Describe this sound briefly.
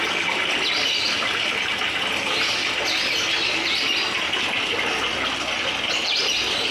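Water splashing steadily as it pours from a tiered garden fountain of stacked pots into a small pond, with brief bird chirps now and then.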